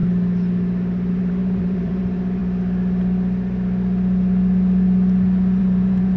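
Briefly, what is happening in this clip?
A steady, low engine-like drone holding one pitch with an overtone.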